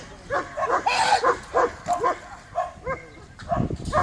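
Dog barking in quick repeated barks, two to four a second, agitated barking during protection training on the helper, with a rougher, noisier burst near the end.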